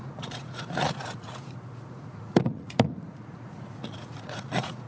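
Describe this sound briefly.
Irregular scraping and short knocks of digging around a sprinkler head that sits too high, to lower it, over a steady low hum.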